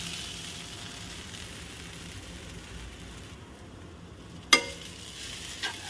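Spatula stirring and scraping cooked grated sweet potato in a nonstick kadai, with a steady low hiss underneath. One sharp tap of the spatula against the pan about four and a half seconds in, and a softer one about a second later.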